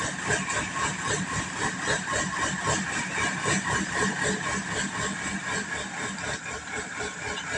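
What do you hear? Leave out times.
Diesel engines of a backhoe loader and a dump truck running steadily as the backhoe pushes the truck from behind, with a steady high whine over the engine note.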